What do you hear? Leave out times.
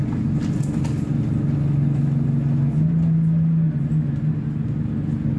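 Bus engine and drivetrain heard from inside the moving passenger saloon.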